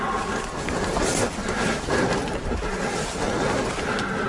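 Rustling of dry grass and brush with footsteps as someone walks through thick undergrowth.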